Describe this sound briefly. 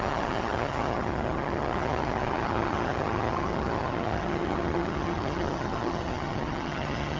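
Steady rumble of motor vehicle traffic.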